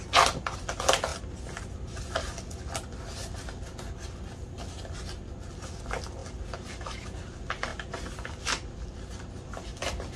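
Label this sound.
packing wrap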